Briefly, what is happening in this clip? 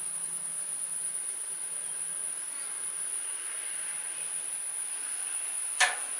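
Steady high-pitched insect chorus of outdoor background insects trilling without a break.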